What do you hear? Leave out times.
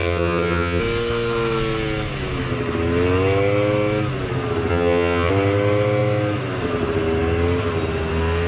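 1972 Polaris Colt's 250cc single-cylinder two-stroke engine revving up and dropping back again and again under throttle.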